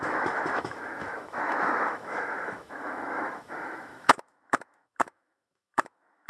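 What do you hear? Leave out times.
Heavy panting close to the mic.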